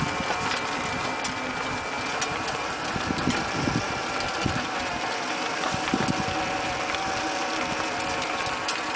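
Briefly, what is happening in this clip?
Sun Horse all-electric tractor driving a rear-mounted rotary tiller through soil: a steady whine of several held pitches from the electric drive and tiller gearing.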